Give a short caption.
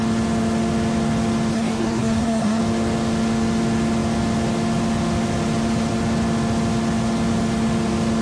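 Zenith 750 Cruzer light aircraft's Viking 130 engine and propeller giving a steady drone at climb power just after takeoff, over a steady hiss of rushing air.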